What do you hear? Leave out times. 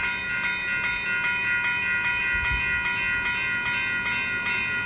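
Railroad crossing bell ringing steadily at the crossing signals.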